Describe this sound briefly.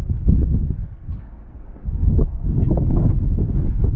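Wind buffeting the microphone in uneven gusts, a low rumbling that swells and drops several times.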